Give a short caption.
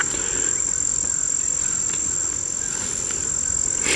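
Insects trilling in one steady, unbroken high note.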